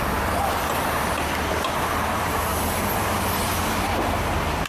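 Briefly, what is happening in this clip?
Truck-mounted concrete pump working: a steady diesel engine drone with scattered sharp metallic knocks.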